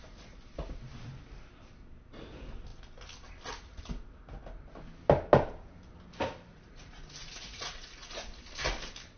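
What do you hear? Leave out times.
Plastic wrap being torn off a sealed trading-card box and a foil card pack being torn open, with irregular crinkling and rustling.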